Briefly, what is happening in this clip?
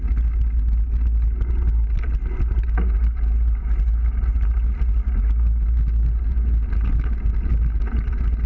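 Mountain bike riding fast down a dirt forest trail: heavy wind rumble on the camera microphone with the rattle and knocks of the bike over the ground.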